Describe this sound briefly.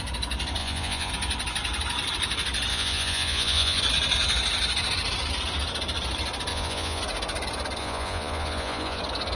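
Small live-steam garden railway locomotive running with fast, even exhaust beats and a hiss of steam, getting louder and softer as it travels around the track.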